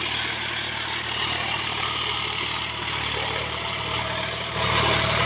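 John Deere 5105's three-cylinder diesel engine running steadily at about 1600 RPM under load, pulling a cultivator through the soil in the low range of top gear. It holds its speed without bogging down. It gets slightly louder about four and a half seconds in.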